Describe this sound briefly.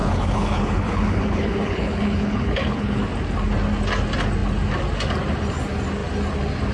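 Diesel engine of a Caterpillar 313C tracked excavator running as it digs soil.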